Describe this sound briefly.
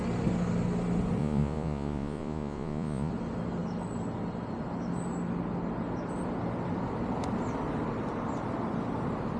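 Steady road and traffic noise heard while riding.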